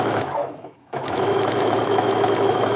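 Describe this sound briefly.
Baby Lock domestic sewing machine running at a steady speed, stitching a quarter-inch seam through two cotton quilt strips.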